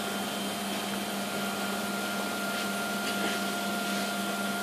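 Steady electrical hum with a faint higher whine over a constant hiss, from running laboratory test equipment.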